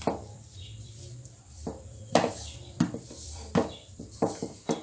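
A stainless steel mixing bowl knocking and clattering irregularly, about seven times, as hands rub butter into flour inside it.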